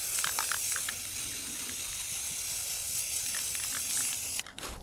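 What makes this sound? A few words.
spray paint can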